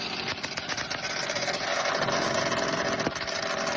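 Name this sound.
snowmobile engine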